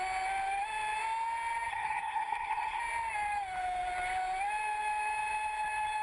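Traxxas Spartan RC boat's brushless electric drive whining steadily at speed, heard from on board over water noise. The pitch dips for about a second near the middle as the throttle eases, then climbs back.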